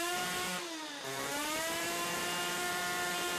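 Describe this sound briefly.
Small see-through Wankel rotary engine revving hard: it runs unevenly at lower speed.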